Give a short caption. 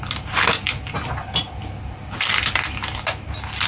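Clear plastic bag crinkling in irregular crackles as it is opened and a clear plastic sprue of model-kit canopy parts is slid out of it.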